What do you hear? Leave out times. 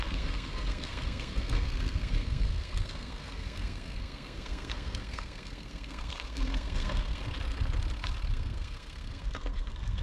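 A vehicle travelling along a road: a steady low rumble that swells and eases, with scattered clicks and knocks throughout.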